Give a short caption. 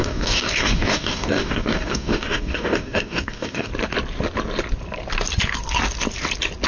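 Someone bites into a crisp, breadcrumb-coated fried potato-and-chicken ball and chews it, crunching loudly.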